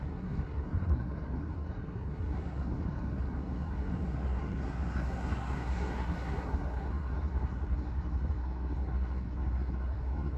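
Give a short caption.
Car engine hum and road noise heard from inside the cabin while driving. The engine note rises as the car pulls away.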